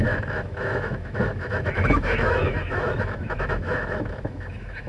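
Race ATV engine running as the machine bounces along a rough wooded trail, with frequent knocks and rattles from the bumps. The engine eases off and the sound gets quieter near the end.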